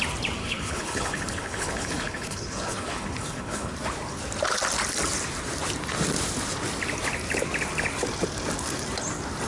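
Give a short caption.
Water trickling and dripping around a small rowing boat moving over calm water.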